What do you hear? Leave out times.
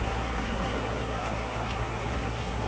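Diesel engines of heavy earthmoving machines running steadily, with a low drone.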